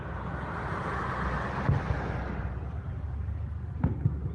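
A car passes on the street, its tyre and engine noise swelling and fading over about three seconds. Two sharp fireworks bangs come through, one about two seconds in and one near the end.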